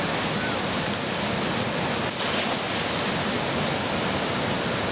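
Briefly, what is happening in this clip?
Fast-flowing river rushing past and breaking against a rock at the bank: a steady, loud rush of water.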